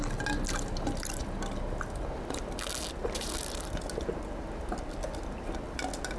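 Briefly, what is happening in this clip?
A man drinking from a large glass of an iced drink: ice cubes clinking against the glass and the liquid moving, with scattered small clicks.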